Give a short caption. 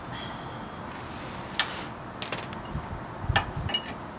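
Hand tools and hardware clinking and knocking against the Jeep's lower shock mount, a scattered series of sharp metallic clicks, a few ringing briefly.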